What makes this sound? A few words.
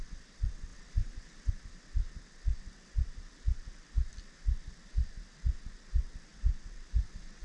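fishing reel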